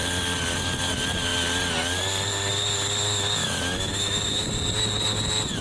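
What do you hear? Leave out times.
Small engine of a mini power tiller running hard, with a high steady whine over the engine note.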